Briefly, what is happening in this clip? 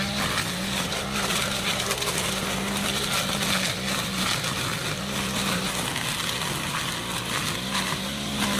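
Petrol brush cutter running steadily at cutting speed while mowing dense grass and weeds, its engine note wavering slightly.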